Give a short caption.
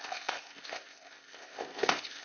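Plastic mailer bag being slit with a knife and torn open, the plastic and the bubble wrap inside crinkling; a few short, sharp rips with soft rustling between.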